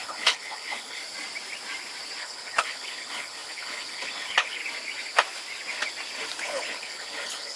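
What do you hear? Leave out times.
Insects chirring steadily in a high, constant drone, with a few sharp clicks and knocks scattered through.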